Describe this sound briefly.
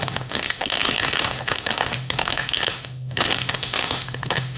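Toy packaging being opened by hand: cardboard and plastic and foil wrappers tearing and crinkling in a dense run of crackles and rustles.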